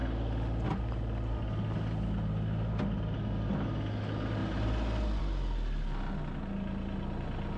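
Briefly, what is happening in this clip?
Kioti CX2510 compact tractor's three-cylinder diesel engine running steadily.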